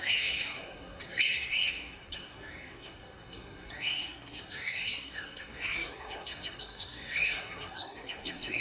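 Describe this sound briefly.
Small cage birds chirping.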